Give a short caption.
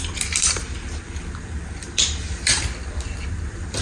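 Thick, gummy slime being pulled out of a plastic tub and squeezed by hand, giving scattered sticky pops and clicks.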